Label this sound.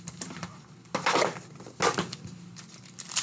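foil wrapper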